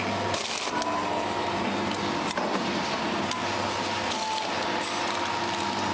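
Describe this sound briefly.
Powder packing machine running.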